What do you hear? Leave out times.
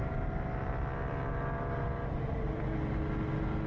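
Motorcycle engine running at road speed, heard from a camera on the moving bike together with wind and road noise.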